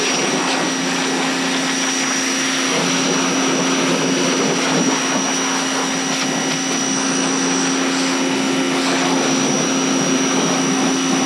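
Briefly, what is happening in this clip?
A 2200 PSI pressure washer running steadily while its water jet sprays mud off an ATV: a steady motor-and-pump hum with a high whine over the hiss of the spray.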